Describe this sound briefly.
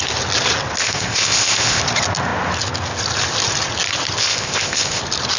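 Romaine lettuce leaves being snapped off the plant by hand: irregular crisp cracks as the leaf stems break, with leaf rustling between them.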